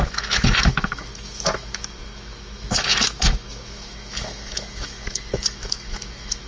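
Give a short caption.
Hands pressing raw ground meat into a thin disposable aluminium foil loaf pan: irregular crinkles and taps of the foil, coming in scattered clusters with quiet gaps between.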